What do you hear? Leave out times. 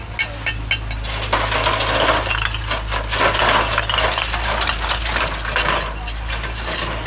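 Steel bricklaying trowels scraping mortar and clinking against bricks as they are set and tapped into place. There are scattered sharp clinks.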